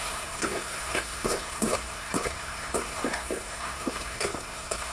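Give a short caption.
Chopped bitter gourd frying in hot oil in a pan, sizzling steadily, while a slotted spatula stirs it with many short scrapes and clacks against the pan.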